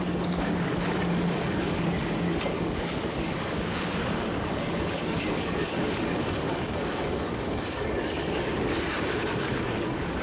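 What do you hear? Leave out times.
Cuyahoga Valley Scenic Railroad passenger cars rolling past close by, their wheels clacking over rail joints with some faint wheel squeal.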